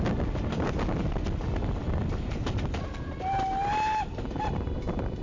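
Steam tank locomotive and carriages running along the line, heard from the carriage window, with a short steam whistle blast about three seconds in, lasting under a second.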